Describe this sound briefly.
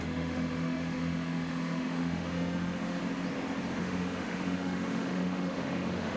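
A few bird chirps.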